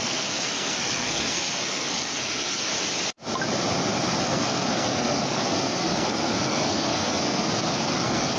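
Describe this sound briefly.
Floodwater rushing over a waterfall and down a swollen stream in spate, a steady, even rush of water.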